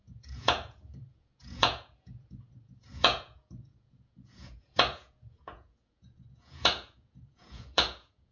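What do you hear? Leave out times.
Kitchen knife slicing peeled potatoes on a wooden cutting board.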